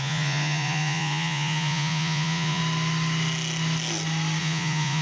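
Electric random orbital sander with 60-grit paper running steadily while sanding the mitred edge of wooden block-house siding: a steady motor hum with the noise of the abrasive on the wood.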